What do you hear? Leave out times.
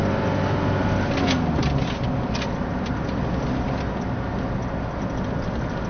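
Cab interior of a 1998 Toyota Toyoace truck under way: its 3L four-cylinder diesel engine running steadily along with road and tyre noise.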